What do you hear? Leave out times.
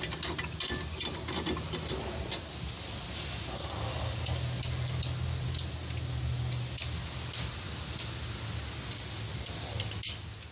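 Scattered light metallic clicks and rattles of caliper bracket bolts and hand tools being handled as the bolts are threaded in by hand.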